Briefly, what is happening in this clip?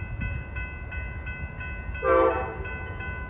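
A train's air horn sounds five blasts of varying length, the last the longest.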